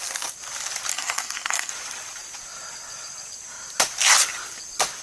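Machete blade chopping into a banana plant's trunk: two sharp strikes about a second apart, near the end, with a short rustle just after the first and faint rustling of leaves before them.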